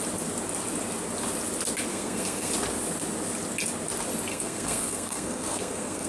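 Wet squelching of a hand working raw mutton pieces through a thick spice marinade in a steel bowl, with a few sharp clicks.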